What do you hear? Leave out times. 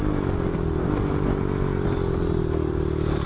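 Bajaj Pulsar NS200 single-cylinder engine running loud through an Akrapovic exhaust with the dB killer removed.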